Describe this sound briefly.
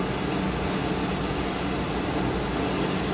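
Steady engine drone heard from inside a parked vehicle on an airport ramp.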